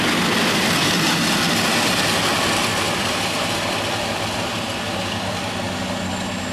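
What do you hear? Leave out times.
Class 55 Deltic diesel locomotive sounding its horn in two blasts.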